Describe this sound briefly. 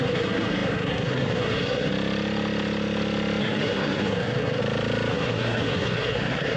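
ATV engine running while the quad bike is driven over sand.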